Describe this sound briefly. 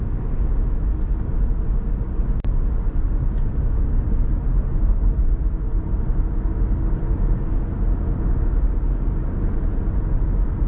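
Car driving at steady speed: an even low rumble of engine and tyre noise, with a couple of brief faint clicks.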